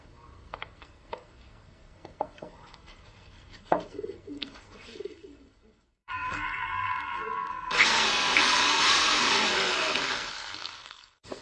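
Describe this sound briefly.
Screws being driven by hand into a pine board, with small clicks and creaks, against pigeons cooing in the background.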